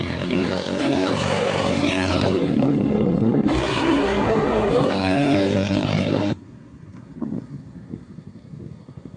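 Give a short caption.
Kawasaki dual-sport motorcycle engine revving up and down as the bike rides around, its pitch rising and falling through the gears.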